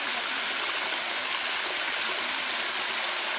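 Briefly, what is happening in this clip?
Rushing water of a river and waterfall, a steady full noise that changes abruptly in loudness and tone several times.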